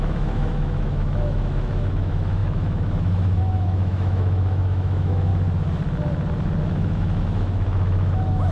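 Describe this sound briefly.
A boat's engine running steadily under way: a low, even drone.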